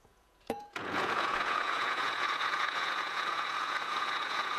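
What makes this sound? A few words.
blender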